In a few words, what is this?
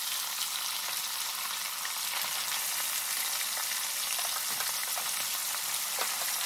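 frying fish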